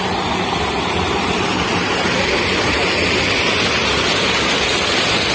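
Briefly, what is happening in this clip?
Steady rush of running water, growing gradually louder.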